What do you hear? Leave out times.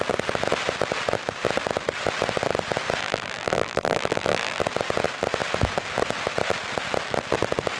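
Fireworks display: dense, unbroken crackling and popping from many effects bursting at once, with a few deeper booms in the later part.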